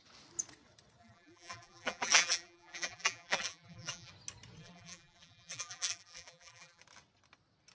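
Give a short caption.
Irregular metal clicks and taps as a guide strip is fitted and tightened onto the base plate of a switched-off handheld tile cutter.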